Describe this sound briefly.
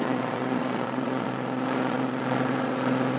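Light aircraft's piston engine and propeller running steadily, heard from inside the cockpit.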